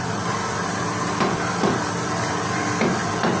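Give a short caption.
Wood lathe spindle whining and falling in pitch as it slows down.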